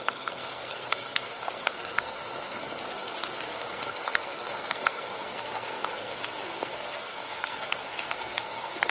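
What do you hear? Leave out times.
Pair of live-steam model Shay geared locomotives running: a steady hiss of steam with scattered small clicks.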